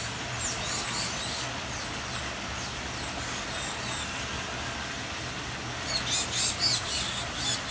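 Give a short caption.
Wild birds chirping.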